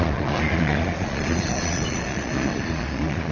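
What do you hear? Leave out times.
Freight cars rolling past on the rails, steady wheel-on-rail noise.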